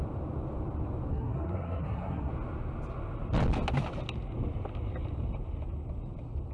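Steady road and tyre rumble inside a car on a snowy road, then, about three seconds in, a loud bang and crunch of a collision with the rear of a white sedan, followed by a few smaller knocks and rattles.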